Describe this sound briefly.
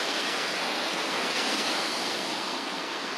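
Ocean surf washing onto a beach: a steady rushing hiss.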